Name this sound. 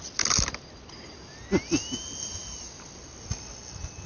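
model glider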